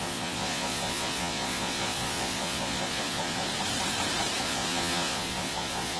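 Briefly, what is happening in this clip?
Coin-mint production machinery running: conveyors carrying coins and coining presses make a steady, dense mechanical hiss and clatter, with a few brief louder surges.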